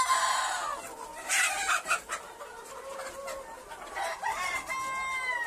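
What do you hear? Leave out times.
A flock of Sonali chickens clucking and calling.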